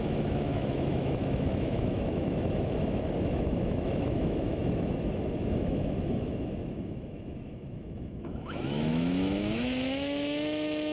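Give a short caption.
Brushless electric motor and propeller of an FPV flying wing, heard from a camera on board.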